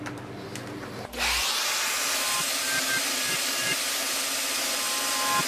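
A handheld vacuum cleaner switches on about a second in and runs with a steady hiss, its nozzle held at a hole saw sitting in a desktop to catch the sawdust.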